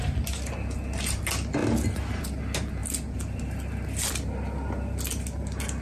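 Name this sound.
cutlery on pan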